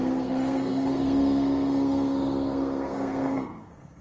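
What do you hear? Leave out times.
Pickup truck engine held at high revs during a burnout, a loud steady note creeping slightly up in pitch while the rear tyres spin and smoke.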